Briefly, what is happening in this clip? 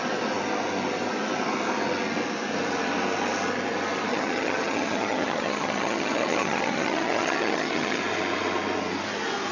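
Gas roofing torch burning with a steady rushing noise as its flame heats asphalt roofing membrane, melting the bitumen at the overlap so the sheets bond.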